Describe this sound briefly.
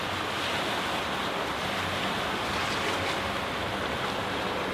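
Steady rushing noise of wind and water as a Larson 240 Cabrio sports cruiser runs past at speed.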